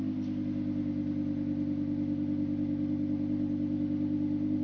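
Audi R8 V10 Spyder's 5.2-litre V10 running through its ASG valved exhaust at steady revs, with no revving up or down.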